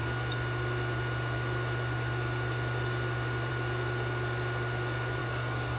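A steady low hum with a thin, faint, high-pitched whine above it, and a few faint ticks.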